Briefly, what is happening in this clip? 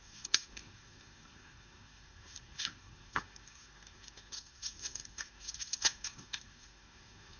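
Hands handling a washing machine's rubber drain bellows hose and a small plastic glue bottle for a drain-leak repair: scattered clicks, rubbing and rustling.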